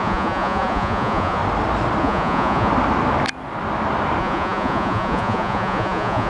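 Steady outdoor background noise picked up by a compact camera's built-in microphone, an even hiss with a low rumble. About three and a half seconds in there is a sharp click, and the level dips and then recovers.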